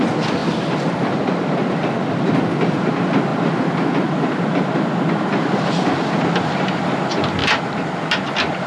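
Steady running noise of a moving passenger train heard from inside a sleeping car. Near the end comes a quick run of about five sharp metallic clicks and knocks as a compartment door's lever handle and latch are worked.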